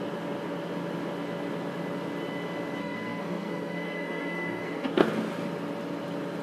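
Steady hum of a laboratory module-assembly machine. A faint high whine runs for about three seconds and ends in one sharp click about four and a half seconds in.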